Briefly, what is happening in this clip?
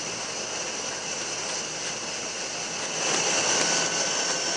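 Cessna 208 Caravan's Pratt & Whitney PT6A turboprop running while the aircraft moves on the ground, heard inside the cabin: a steady turbine whine over propeller noise.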